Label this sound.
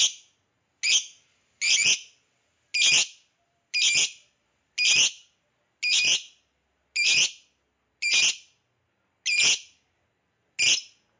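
lovebird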